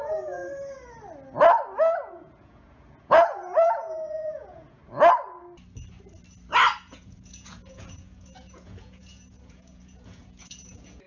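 A dog howling with its muzzle raised: three or four drawn-out howls, each sliding down in pitch. After a cut, a different dog gives a single short bark, followed by scattered light clicks.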